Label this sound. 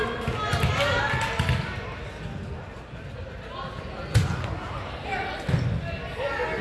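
volleyball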